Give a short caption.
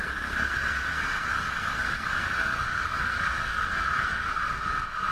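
Yamaha XT660X's 660 cc single-cylinder engine running through aftermarket Leo Vince exhausts as the bike is ridden.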